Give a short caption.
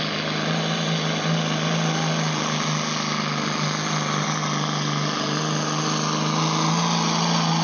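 Pro Farm class turbocharged diesel pulling tractor at full throttle hauling a weight sled.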